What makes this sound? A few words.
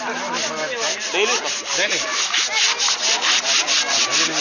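scrubbing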